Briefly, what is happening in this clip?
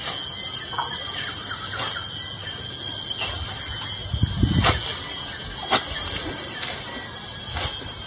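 Steady high-pitched insect chorus, with scattered light clicks and rustles of grass as a young orangutan grabs and pulls at vegetation.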